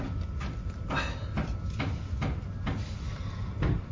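A run of small irregular clicks and knocks from a flathead screwdriver and the just-removed vent screw with its gasket being handled at an outboard's gearcase, over a steady low rumble.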